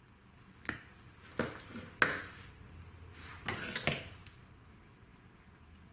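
Pliers squeezing pink insulated crimp connectors onto thin wires at a small plastic plug, with metal and plastic clicks. There are single sharp clicks about one and just under one and a half seconds in, the loudest about two seconds in, and a quick cluster of clicks around four seconds.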